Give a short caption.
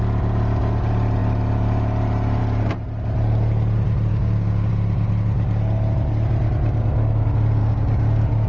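John Deere ride-on lawnmower engine running steadily at idle, heard up close.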